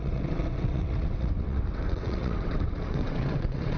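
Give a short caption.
Kawasaki Ninja 150 two-stroke motorcycle engine running at riding speed, with other motorcycles of the group close by and wind rushing over the microphone.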